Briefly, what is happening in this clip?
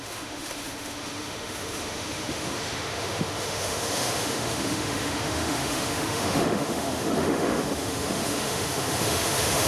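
Freight train passing close by.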